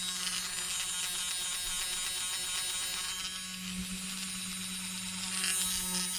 Sound effects > Other mechanisms, engines, machines
milk frother spinning
A milk frother being spun. I used this for robot actuators, rotors, as well as a boombox turning on.
electric, mechanical, milkfrother, motor, spin, spinning, vibration, whir, whirring